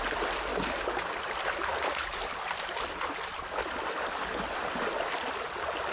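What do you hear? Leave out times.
Shallow stream rushing over stones, with feet splashing and sloshing through the water as several people wade across.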